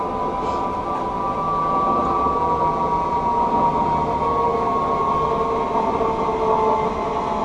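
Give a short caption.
Zipline trolley pulleys running along the steel cable while a rider travels down the line, heard as a steady whine made of several tones that slowly drop in pitch.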